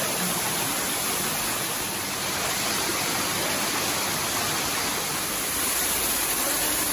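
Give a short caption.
Steady rushing of water: a waterfall and the shallow creek below it running over pebbles.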